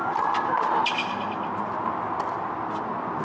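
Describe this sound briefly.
Tennis ball struck by rackets and bouncing on a hard court.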